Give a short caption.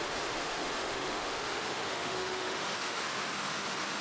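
Small waterfall cascading over rock ledges: a steady rush of falling water.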